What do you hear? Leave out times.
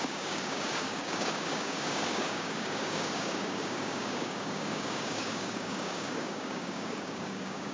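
Motorboat engine running through rough inlet waves.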